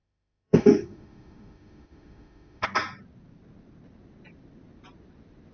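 Two short coughs about two seconds apart, heard over a video call, with a faint steady hiss after them.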